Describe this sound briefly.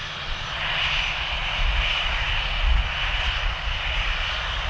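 Jet airliner's engines running loudly and continuously over a deep, unsteady rumble.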